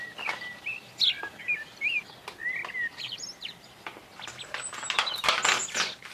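Thin plastic packaging crinkling and rustling as it is handled, loudest in the last second or so. Small birds chirp in the background through the first half.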